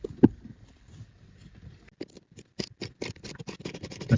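Hand ratchet with a 10 mm socket clicking as a bolt is undone, a quick even run of clicks starting about two seconds in.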